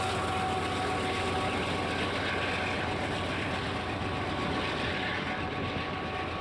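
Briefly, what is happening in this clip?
Diesel-electric locomotive on an empty coal train passing close, its engine running with a steady turbocharger whine. The sound holds.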